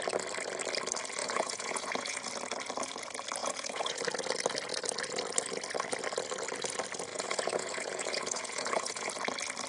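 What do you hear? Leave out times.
Coffee pouring in a thin, steady stream into a porcelain cup, a continuous splashing trickle.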